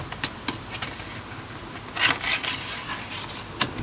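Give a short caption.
Pages of a hardcover Leuchtturm1917 sketchbook with heavy 180 g/m² paper being turned and pressed flat by hand: irregular paper rustles and rubbing with small sharp ticks.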